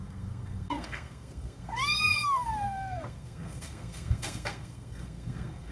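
A tiny three-week-old black kitten mewing while held in the hands: a brief squeak about half a second in, then one long whiny mew that rises and falls in pitch. The next mew begins right at the end.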